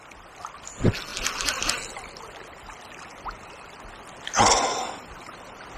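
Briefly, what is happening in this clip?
Fast river water running steadily.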